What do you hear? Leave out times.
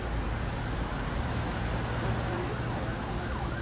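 City street traffic with a steady low rumble.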